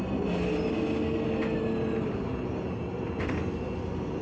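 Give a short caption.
MAN NG 273 T4 articulated city bus running on its LPG engine, a steady engine and drivetrain drone that drifts slightly in pitch.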